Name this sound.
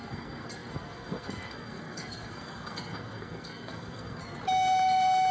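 train horn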